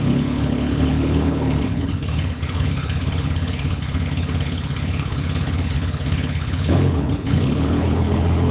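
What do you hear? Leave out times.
Specialist Components 1293cc A-series race engine in a classic Mini, with no exhaust fitted, started for the first time from cold.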